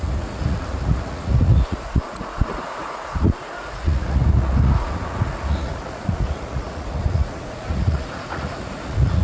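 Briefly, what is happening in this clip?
Wind buffeting the microphone in irregular low rumbling gusts.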